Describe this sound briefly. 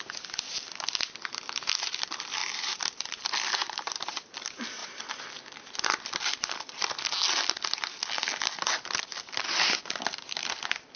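Paper wrapper of a trading-card box-topper pack crinkling and tearing as it is opened by hand, in an irregular run of crackles.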